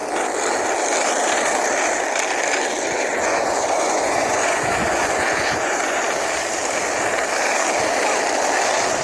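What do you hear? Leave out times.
Plastic Penny board's polyurethane wheels rolling fast over asphalt.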